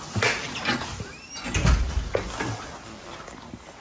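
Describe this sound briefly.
Handling noise of a heavy electric unicycle being carried and set down on a concrete floor.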